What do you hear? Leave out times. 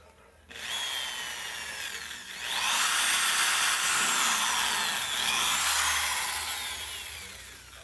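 Electric drill with a twist bit boring a hole through the rim of a plastic plant pot. The motor whine rises and falls in pitch as the trigger is worked.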